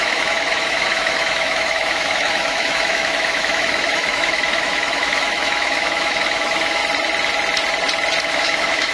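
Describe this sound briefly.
Large log band sawmill running steadily with a constant whine as its carriage carries a big wood slab through the blade.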